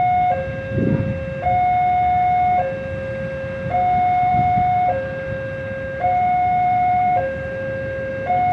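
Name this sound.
crossing alarm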